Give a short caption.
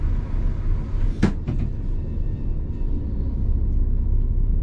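Idling diesel coach engine heard from inside the driver's cab, a steady low rumble.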